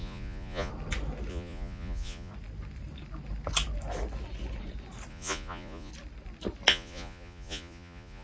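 Close-up eating sounds: chewing, lip smacks and wet mouth clicks from people eating rice and goat meat with their hands. The clicks are scattered and irregular, the sharpest about six and a half seconds in.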